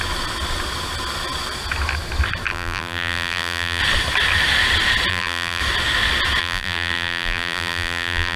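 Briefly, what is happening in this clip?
Wind rumbling on a helmet-mounted camera's microphone while riding.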